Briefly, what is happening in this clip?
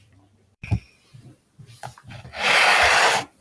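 A fleece sleeve and arm brushing across the tabletop close to the microphone.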